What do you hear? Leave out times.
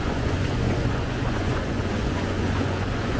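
Heavy tropical downpour: a loud, steady hiss of rain.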